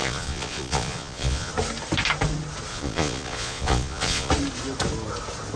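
Footsteps on a gritty, dusty rock floor at a walking pace, each step a short scuffing knock.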